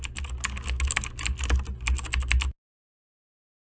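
Rapid, uneven clicking of typing on a keyboard, over a low hum, cutting off abruptly about two and a half seconds in.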